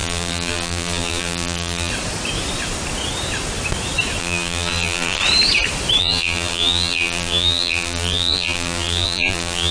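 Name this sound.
eagle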